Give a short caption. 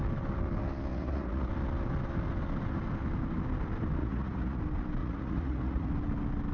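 Sportbike engine running at highway cruising speed under a steady rush of wind.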